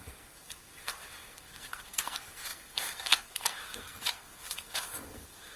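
A sharp click right at the start, then faint, scattered small clicks and rustles of a cable, a modular plug and hand tools being handled on a tabletop.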